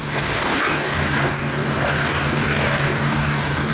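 Small waves washing at the lake shore over a steady low hum, with one brief knock about a second in.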